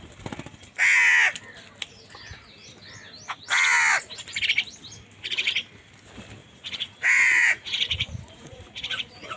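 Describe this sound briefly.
A flock of house crows cawing while feeding.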